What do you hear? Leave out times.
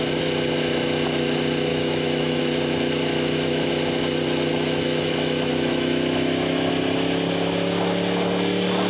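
Crossplane inline-four (CP4) engine of a 2015 Yamaha R1M, through an Akrapovic exhaust, running at steady revs.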